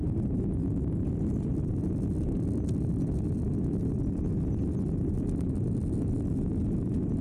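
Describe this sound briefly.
Jet airliner cabin noise as the plane rolls along the runway: a steady, loud, deep rumble of engines and wheels heard from inside the cabin.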